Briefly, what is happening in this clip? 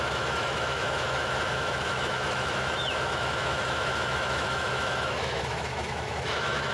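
Ural truck with a hydraulic log-loading crane.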